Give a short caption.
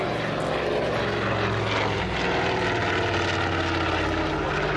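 Avro Anson's twin radial piston engines and propellers droning steadily on a display pass overhead.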